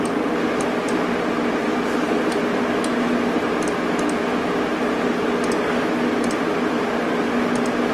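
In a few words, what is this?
mouse clicks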